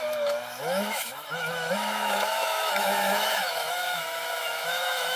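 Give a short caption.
Caterpillar 247B compact track loader's diesel engine running hard under load, its pitch stepping up and down repeatedly as it scoops gravel, raises the bucket and turns on its tracks.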